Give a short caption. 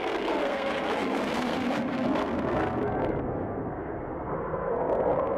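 F-22 Raptor fighter's twin jet engines roaring loudly as the jet flies past.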